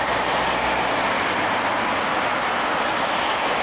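Class 60 (060-DA) diesel-electric locomotive rolling slowly toward the listener with passenger coaches behind, its Sulzer diesel engine running steadily; a low engine hum weakens about a second in.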